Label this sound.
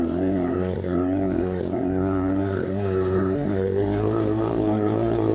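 pit bike engine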